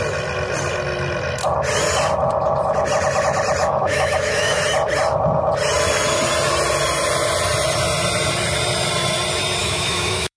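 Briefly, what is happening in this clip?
Huina 1592 RC excavator's electric motors whining as it moves its arm and drives on its tracks, stopping and starting several times, with a couple of sharp clicks.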